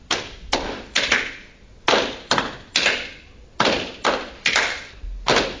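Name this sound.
knocking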